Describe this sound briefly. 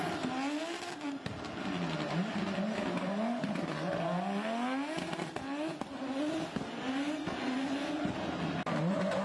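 Audi Sport Quattro S1's turbocharged five-cylinder rally engine revving hard and lifting off again and again, its pitch rising and falling as the car is thrown sideways through tight turns, with tyres squealing.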